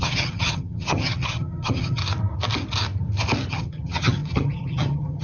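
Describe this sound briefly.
Curved chopping knife rocking through diced onion on a wooden cutting board.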